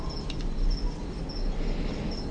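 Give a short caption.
Small hand carving knife cutting into a wooden block in short, quiet scrapes and clicks as chips come away.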